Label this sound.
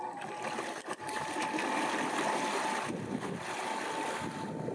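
electric outboard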